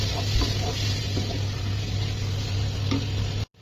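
Soya chunk curry sizzling in a pan as a spatula stirs in a cup of water just added to the gravy, with a few light scrapes, over a steady low hum. The sound cuts out briefly near the end.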